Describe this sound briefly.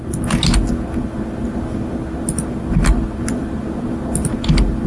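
Computer keyboard keystrokes and mouse clicks, a scattered series of short taps, over a faint steady hum.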